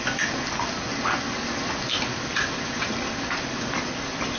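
Beef slices sizzling quietly on a tabletop griddle plate, with a few sharp, irregular pops of spitting fat.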